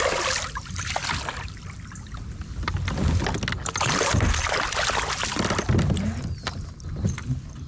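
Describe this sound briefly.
A hooked spotted bass splashing and thrashing at the water's surface beside a kayak as it is landed, in several short bursts, with a few knocks of handling against the boat.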